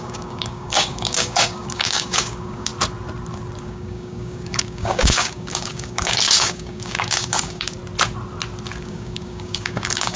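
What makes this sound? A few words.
slime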